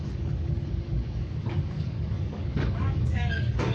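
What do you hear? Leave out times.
Steady low rumble of a moving commuter train heard from inside the passenger car, with indistinct voices coming and going over it.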